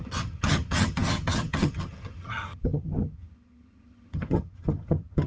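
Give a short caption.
A wooden shelf unit knocking and scraping against the wooden floor and bench frame as it is shoved and levered into place.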